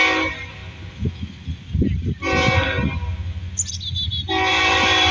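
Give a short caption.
Approaching CSX freight locomotive's air horn sounding for a grade crossing.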